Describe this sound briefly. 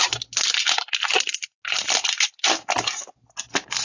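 A foil trading-card booster pack wrapper being torn open and crinkled, with the cards pulled out of it.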